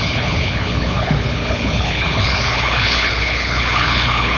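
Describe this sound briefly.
Jet aircraft engines heard from a distance as the plane comes in over the runway.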